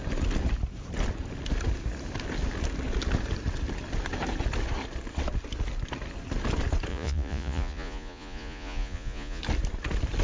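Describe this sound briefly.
Wind buffeting the microphone and tyres rolling over leaf-covered dirt on a fast downhill e-mountain-bike descent, with constant clicks and rattles from the bike over the rough ground.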